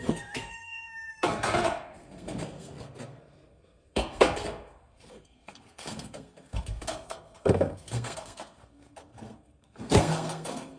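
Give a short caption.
Galvanized metal trash-can feed bins being worked: lids knocking and clanking, and feed being scooped and poured into a plastic bucket, with irregular loud clanks among quieter rustling and scraping.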